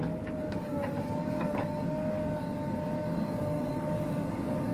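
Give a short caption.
JCB 3DX Super backhoe loader's diesel engine and hydraulics running, a steady whine whose pitch wavers and dips as the backhoe arm takes load.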